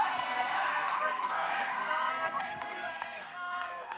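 Many high-pitched voices shouting and cheering at once from softball players and spectators, overlapping so no words come through. Loudest at the start, easing off toward the end.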